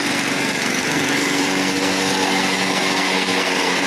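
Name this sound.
lawn mower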